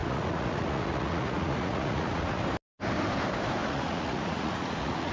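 Mountain river rushing over rocks, a steady rush of water. It cuts off briefly about three seconds in and resumes slightly louder.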